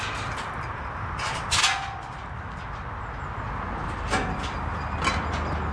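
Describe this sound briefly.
Level-crossing gates being swung open by hand, giving several sharp metal clanks from the gate fittings over a steady rushing background noise.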